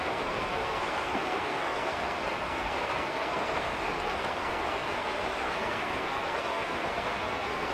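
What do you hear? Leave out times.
Shallow Mohawk River water running over rocks and riffles: a steady rushing babble with no change.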